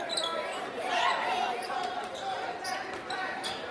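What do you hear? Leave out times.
Basketball game sounds in a gymnasium: a basketball dribbled on the hardwood floor and sneakers squeaking, with indistinct shouts from players and spectators echoing in the hall, the voices rising in a few short spells.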